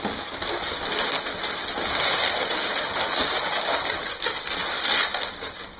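Latex 350 modelling balloons squeaking and rubbing against each other as they are twisted and handled, with one sharp snap a little past halfway.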